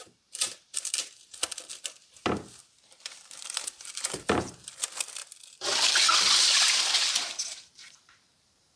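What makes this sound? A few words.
foil tape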